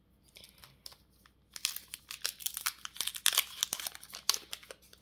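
Foil wrapper of a Pokémon booster pack crinkling and tearing as it is opened: a few faint taps, then a dense crackle from about two seconds in.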